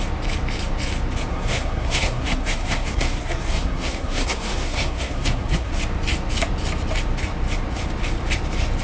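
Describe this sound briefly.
Small paintbrush scratching and dabbing paint onto a sculpted tree model's rough base: a quick, uneven run of short bristle strokes close to the microphone, over a faint steady hum.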